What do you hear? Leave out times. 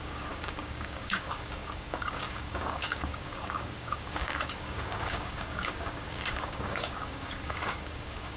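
Close-up eating sounds of a person chewing steamed fish: irregular wet mouth clicks and smacks.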